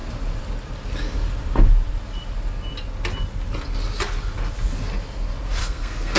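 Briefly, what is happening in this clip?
Rummaging in a dumpster full of cardboard boxes and plastic bags.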